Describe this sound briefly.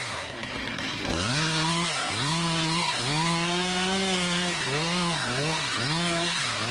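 Stihl MS 201 TC top-handle two-stroke chainsaw running, its throttle opened and eased off again and again so the engine note keeps dropping and climbing back.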